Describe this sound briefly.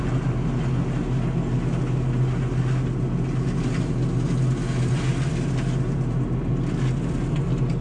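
Steady drone of heavy diesel machinery heard from inside a machine cab, with the FAE mulcher head on a Prime Tech PT175 tracked carrier grinding up a brush pile. A strong, even low hum runs under a rough constant noise, with a few scattered crackles.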